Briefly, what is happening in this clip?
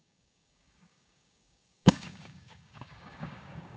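Fireworks going off.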